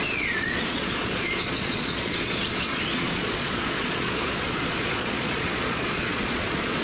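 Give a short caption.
A songbird sings a run of short whistled phrases: a held note, a swooping note.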